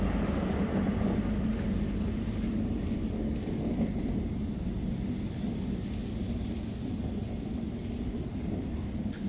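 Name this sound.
diesel train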